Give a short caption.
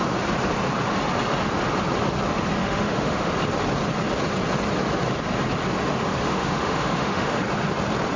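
Steady highway driving noise heard inside a moving car's cabin: tyre roar and wind at cruising speed.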